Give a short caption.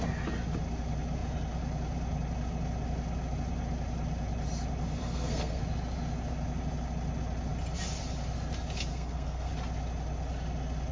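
Semi truck's engine running steadily with a low hum, with a few brief creaks and rattles.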